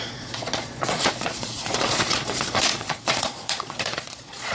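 Brown paper gift bag being handled and opened by hand: an irregular string of paper crinkles and crackles.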